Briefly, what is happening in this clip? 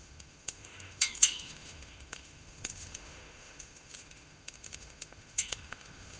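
Eggshells being cracked and peeled by hand over a metal bowl.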